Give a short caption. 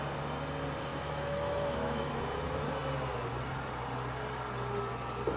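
Liebherr wheel loader's diesel engine running steadily as the machine drives with a heavy boulder raised in its bucket, with a wavering whine above the engine hum.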